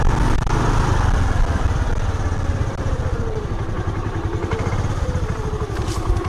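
Motorcycle engine running while riding, with a heavy low rumble. Its pitch dips and rises, then holds steady near the end.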